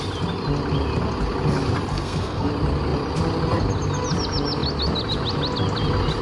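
Concrete mixer truck's diesel engine running under a concrete batching plant, a dense, steady machine rumble. A bird chirps rapidly for about two seconds past the middle.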